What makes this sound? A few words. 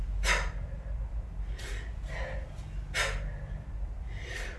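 breathing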